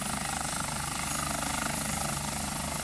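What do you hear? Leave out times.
Medical helicopter running on the ground with its main rotor turning: a loud, steady engine and rotor-blade chop.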